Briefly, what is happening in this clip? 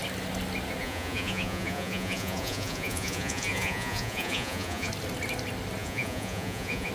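Two ducklings dabbling and pecking at wet food in a plastic dish, their bills making quick, irregular small clicks, with a few faint peeps now and then. A steady low hum runs underneath.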